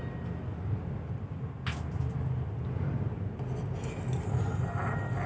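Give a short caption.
Steel ladle clinking and scraping against an aluminium pan while skimming foam off boiling masoor dal.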